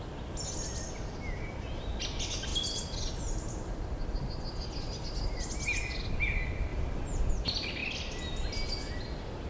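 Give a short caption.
Several songbirds singing and calling, one call after another and often overlapping, over a steady low background rush of outdoor ambience.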